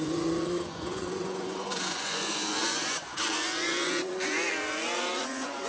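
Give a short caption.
Yamaha Banshee twin-cylinder two-stroke quad engines revving and pulling through the gears, the pitch climbing and dropping back at each shift.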